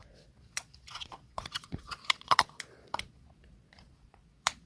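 Plastic battery cover of a BMW key fob being pressed and worked back into place by hand: a run of small plastic clicks, creaks and finger rustles, then one sharp click near the end.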